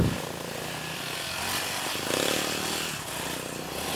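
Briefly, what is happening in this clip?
Yamaha Raptor 700 sport ATV's single-cylinder engine running while riding a dirt trail.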